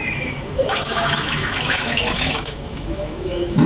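Warm water poured from a plastic jug into a steel plate of rice flour, a splashy pour of about two seconds starting about a second in, as the dough for the pitha is wetted a little at a time.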